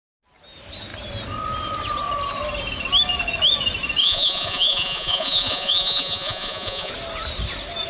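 Countryside ambience: a steady high-pitched insect buzz with several birds calling over it, including a run of quick repeated chirps in the middle. It fades in about half a second in.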